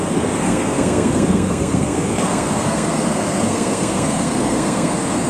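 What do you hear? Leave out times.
Torrent of floodwater rushing and churning.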